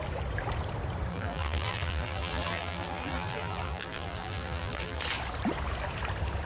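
Shallow stream trickling steadily, with a few small splashes about four and five seconds in as water is scooped and hands are washed. A steady high-pitched whine runs over it.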